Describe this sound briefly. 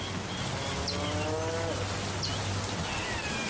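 Title-sequence soundtrack.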